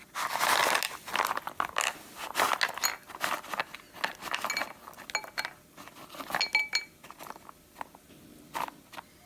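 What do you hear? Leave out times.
Roasted almonds rattling in a plastic tub and being handled and set onto a plate of ice cream: scattered irregular clicks and rattles.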